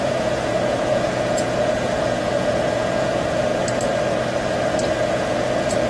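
A few faint, sharp clicks of a computer mouse and keyboard, irregularly spaced, over a steady background hiss of room noise.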